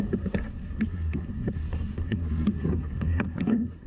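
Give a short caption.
Steady low rumble of wind and rolling noise on a moving action camera, with scattered clicks and rattles.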